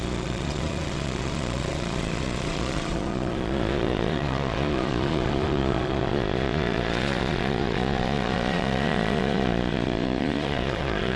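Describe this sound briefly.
Motorcycle engine running while riding through city streets, its pitch rising and falling with the throttle and gear changes several times.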